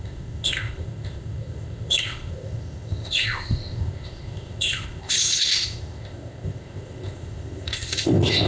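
Large green parakeet calling: four short calls that fall in pitch, about one and a half seconds apart, then a loud harsh screech about five seconds in and a longer harsh squawk near the end.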